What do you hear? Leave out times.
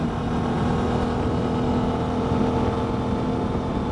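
Wind rushing over a riding motorcycle, with the 2019 Suzuki V-Strom 650's 645 cc V-twin engine running underneath at road speed.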